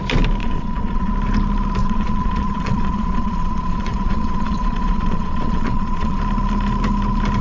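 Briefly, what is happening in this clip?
A boat motor running steadily at trolling speed, with a few sharp knocks on the boat.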